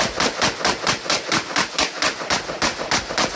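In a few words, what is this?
rifle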